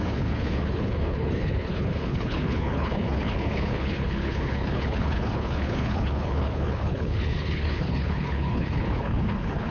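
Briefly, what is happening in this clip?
Go-kart engine running continuously under way, the level staying steady with no pauses.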